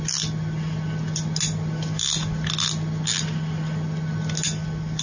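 A New Britain 3902 3/8-inch hand ratchet, just cleaned and reassembled, being worked by hand. It gives about eight short spurts of rapid clicking as the pawl skips over the gear teeth, at irregular intervals.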